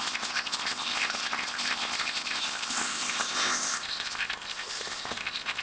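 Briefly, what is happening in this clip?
Wooden pestle knocking in a wooden mortar, a run of sharp knocks.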